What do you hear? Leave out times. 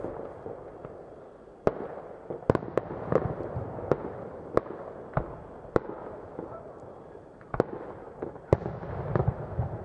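Fireworks display: a rapid, irregular stream of sharp pops and bangs from bursting shells over a continuous crackle.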